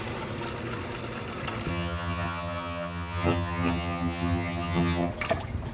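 Tap water running from a kitchen faucet into a pot of washed chana dal in a stainless-steel sink, filling it with water for boiling. Two dull knocks come midway, and the water is shut off near the end.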